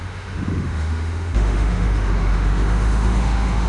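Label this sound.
diesel engine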